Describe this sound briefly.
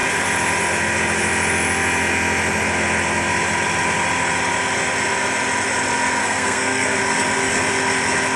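CNC turn-mill machine running.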